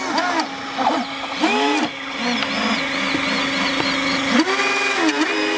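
Electric ducted fans on a model hovercraft whining, their pitch rising and falling again and again as the thrust is varied, over a steady unchanging drone.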